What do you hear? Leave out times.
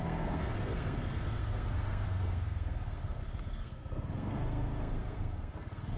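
Wind rumbling over the microphone of a moving rider.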